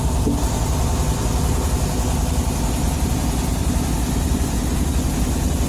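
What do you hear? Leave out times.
Sawmill machinery engine running steadily at idle, not cutting, with an even low pulse.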